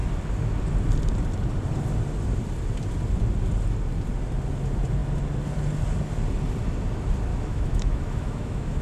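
Car driving, heard from inside the cabin: a steady low rumble of engine and tyre noise, with the engine hum shifting slightly in pitch as the speed changes. A brief click near the end.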